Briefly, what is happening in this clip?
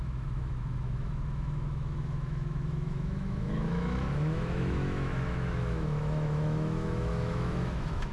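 Holden 308 V8 engine running while the car drives, heard from inside the cabin. The valvetrain runs on freshly fitted hydraulic roller lifters that the owner calls a lot quieter than the noisy flat-tappet setup.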